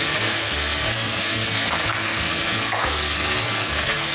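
Chicken drumsticks, onion, potatoes and carrots sizzling as they sauté in oil in a pot while being stirred, with two sharp clicks of the utensil against the pot about two and three seconds in.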